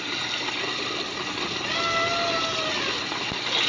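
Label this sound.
running water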